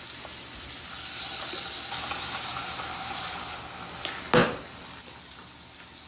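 Garlic and bell peppers sizzling faintly in oil in a frying pan, with three sharp ringing knocks of a utensil against the pan during stirring. The loudest knock comes about halfway through, and the others come a couple of seconds later and near the end.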